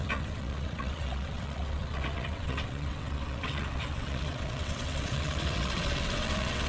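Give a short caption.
Diesel engine of a 5-ton dump truck running steadily while its hydraulic hoist tips the bed up to dump a load of soil.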